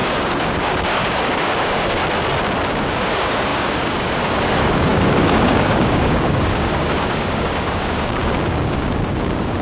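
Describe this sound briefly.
Weight-shift microlight trike in flight.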